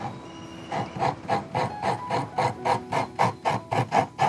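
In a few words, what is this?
coconut scraper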